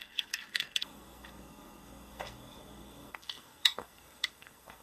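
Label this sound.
spoon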